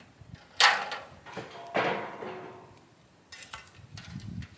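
Two ringing metal clanks about a second apart as a metal pail is handled against a steel burn barrel, followed by a few lighter clinks.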